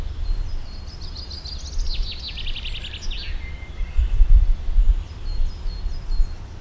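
A songbird sings one phrase of rapid repeated high notes, starting about half a second in and lasting about two and a half seconds, with a few faint chirps later, over a low rumble.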